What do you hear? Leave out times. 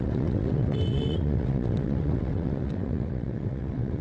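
Motorcycle riding along a road: a steady rush of wind and engine noise.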